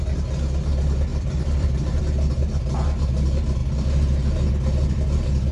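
Pontiac Firebird Trans Am engine idling with a steady low rumble as the car rolls slowly down a car-carrier ramp.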